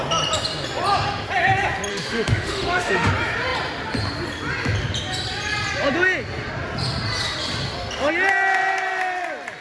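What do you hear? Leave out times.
Basketball dribbled and bouncing on a hardwood gym floor, with players' and spectators' voices echoing in the gym.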